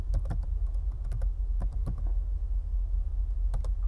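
Typing on a computer keyboard: about a dozen irregular keystrokes, mostly in the first two seconds, with a pause and then two more near the end. A steady low hum runs underneath.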